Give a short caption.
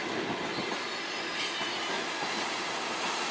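Mixed freight train of tank cars, boxcars and covered hoppers rolling past at close range: loud, steady rumble and clatter of steel wheels on the rails, with thin high-pitched wheel squeal running through it.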